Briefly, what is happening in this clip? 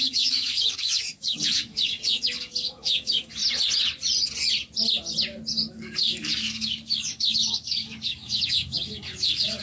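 A flock of small birds chirping and twittering in a rapid, continuous chatter, over a low steady hum.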